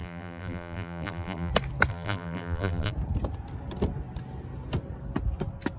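Scattered light clicks and knocks from footsteps and handling around a parked car, over a steady low hum that weakens about halfway through.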